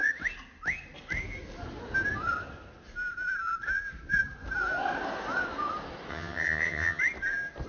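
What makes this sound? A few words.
whistling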